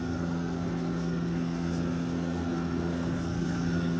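Airliner cabin noise heard from a window seat: the engines' steady drone with a strong low hum over a wide rush of air, as the plane descends to land.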